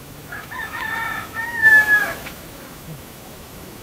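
A rooster crowing once, faint, for about two seconds: a broken opening followed by a long held note.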